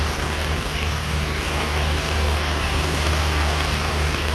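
Heavy rain mixed with hail pelting a sailboat's cockpit: a dense, steady hiss with scattered small ticks, over a steady low hum.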